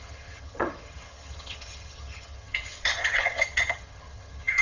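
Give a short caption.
Metal ladle clinking and scraping against ceramic dishes while pumpkin soup is served.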